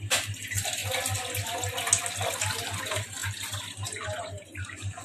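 Water sloshing and splashing in a steel bowl as finely chopped amaranth leaves are swished and squeezed by hand and the washing water is tipped off, with a few clicks near the start.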